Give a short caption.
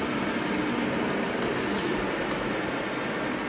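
Viomi V3 Max robot vacuum-mop running while vacuuming and mopping: a steady whir of its suction fan and brushes.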